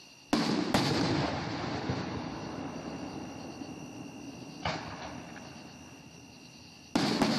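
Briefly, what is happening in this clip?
Aerial fireworks exploding.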